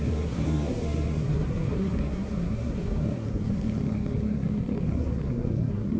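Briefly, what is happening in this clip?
Motorcycle engine running while riding in traffic, its pitch rising and falling with the throttle several times.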